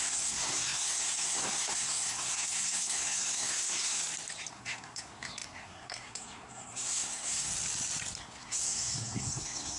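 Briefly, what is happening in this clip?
Water spraying from a garden hose nozzle: a steady hiss of the jet and the spray hitting the grass.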